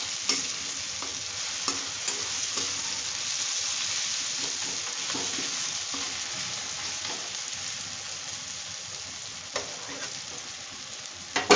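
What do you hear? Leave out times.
Sliced onions and tomatoes sizzling in oil in a kadai while a spatula stirs and scrapes them around the pan.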